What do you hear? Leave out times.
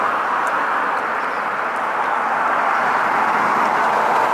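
Road traffic passing.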